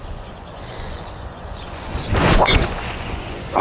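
Golf driver swung through with a short whoosh, then one sharp crack as the clubhead strikes the teed-up ball, about two and a half seconds in: a good strike.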